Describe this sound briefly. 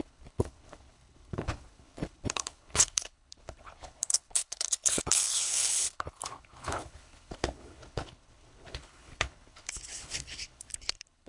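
A plastic Blu-ray case being handled and opened.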